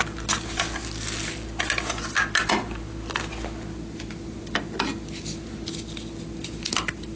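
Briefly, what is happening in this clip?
Small plastic containers being handled, opened and tapped out, with glitter and foam beads shaken into glass trays: irregular clicks, taps and brief crinkly rustles, sometimes two or three close together.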